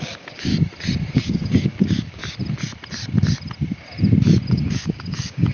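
Small finger-pump spray bottle misting a burlap ghillie suit in quick repeated spritzes, about three a second, with the rustle of the burlap being handled.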